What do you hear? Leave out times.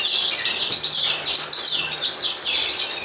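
Canaries chirping and twittering in a dense stream of short, high, overlapping calls.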